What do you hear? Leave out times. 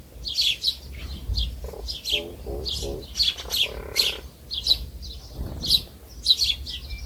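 Small birds chirping and twittering.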